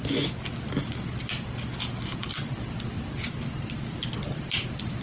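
Fork and snow crab leg shell clicking and crackling as crab meat is picked out: a few sharp, separate clicks, the loudest about two and a half seconds in.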